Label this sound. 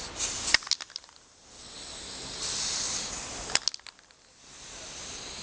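spray can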